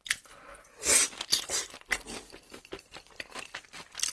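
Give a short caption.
Close-up mouth sounds of eating noodles and shrimp.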